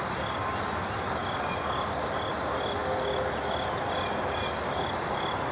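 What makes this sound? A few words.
crickets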